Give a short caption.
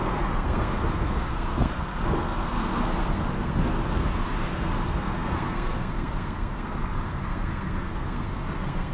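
Steady engine and tyre-on-road noise inside the cabin of an Audi A3 30 TFSI driving at road speed.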